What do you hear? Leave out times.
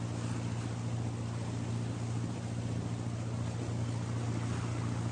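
A boat's engine running with a steady low hum, with water rushing along the hull and wind buffeting the microphone.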